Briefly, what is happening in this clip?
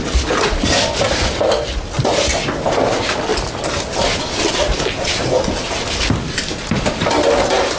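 Metal armour and gear clinking and knocking as soldiers handle helmets and move about, scattered sharp clinks over a busy rustle of movement.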